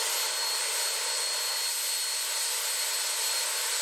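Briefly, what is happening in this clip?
Homemade gas-turbine jet engine running hard: a loud, steady roar with a high turbine whine.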